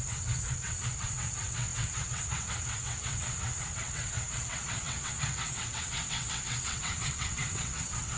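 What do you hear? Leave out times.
Norfolk and Western 611, a class J 4-8-4 steam locomotive, working a passenger train in the distance.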